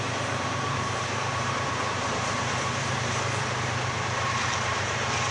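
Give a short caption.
Double-stack container freight train rolling past: steady, loud noise of steel wheels running on the rails.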